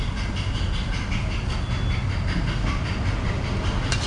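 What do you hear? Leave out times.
Metal ladle and spatula clanking and scraping against a steel wok as pad thai ingredients are stir-fried, over a steady low rumble from the gas burner.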